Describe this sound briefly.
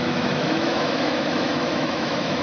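Virgin Trains East Coast locomotive starting to pull away slowly from a platform.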